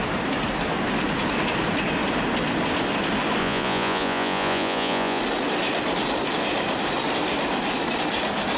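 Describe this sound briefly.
New York City Subway R188 7 train running on the elevated steel track.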